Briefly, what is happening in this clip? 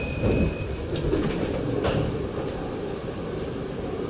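Inside the cab of a DM'90 diesel multiple unit running along the track: a steady low rumble of engine and wheels on rail.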